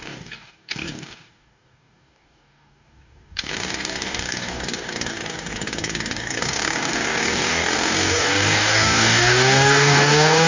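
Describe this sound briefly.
Hitachi CG23E1 brush cutter's 23cc two-stroke engine being pull-started: two short tugs on the starter cord.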